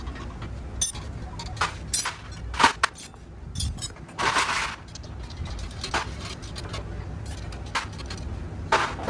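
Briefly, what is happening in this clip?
Metal hand tools and motorcycle parts clinking and clanking in irregular short knocks.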